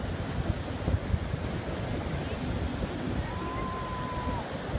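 Sea surf breaking and washing in the shallows, with wind buffeting the microphone. About three seconds in, a thin steady high tone sounds for about a second.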